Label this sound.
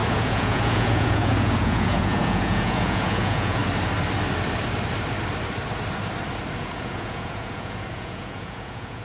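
ambulance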